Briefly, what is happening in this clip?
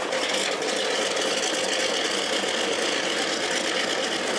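B-29 Superfortress's Wright R-3350 radial engine running steadily at idle just after start-up.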